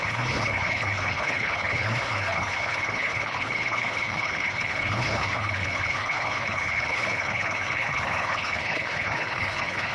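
Willys-type jeep's engine running at idle in gear as the driverless jeep creeps along on its own, a steady low hum that swells briefly a few times.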